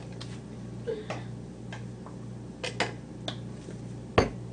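A few scattered light clicks and taps over a steady low hum, with one sharp, louder knock about four and a half seconds in.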